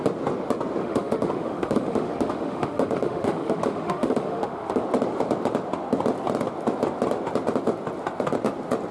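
Aerial fireworks barrage going off continuously: dense crackling and popping, many small reports a second, over a steady rumbling wash.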